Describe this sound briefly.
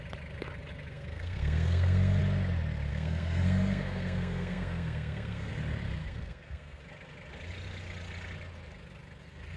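Toyota Hilux SR5 2.8 four-cylinder diesel engine revving under load in repeated surges as the pickup works over loose dirt mounds.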